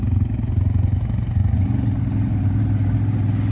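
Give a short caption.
CFMoto CForce ATV engine running while riding, its note rising and falling with the throttle.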